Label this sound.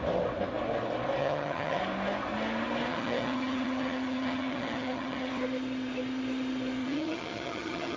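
blender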